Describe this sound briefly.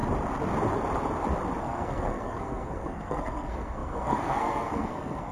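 Steady wind buffeting the microphone over the sea washing against the rocks below, with a few faint clicks.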